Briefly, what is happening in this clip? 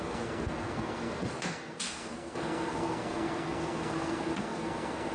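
Pneumatic rivet gun setting rivets into an aluminum trunk pan: a few sharp snaps.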